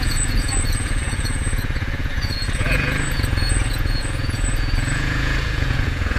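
Engine of a small off-road vehicle running steadily while it rides along a trail.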